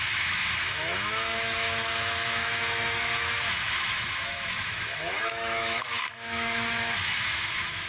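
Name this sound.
jet ski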